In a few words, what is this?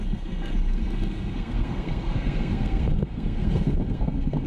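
vehicle horn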